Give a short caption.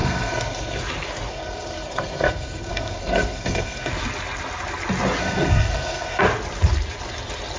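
Pork cooking in coconut cream in a skillet, a low sizzle, while a spatula stirs and scrapes the pan with scattered clicks and knocks.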